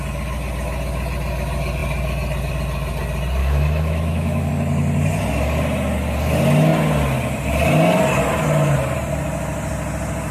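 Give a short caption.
1953 Chevy pickup's fuel-injected engine running steadily as the truck rolls up.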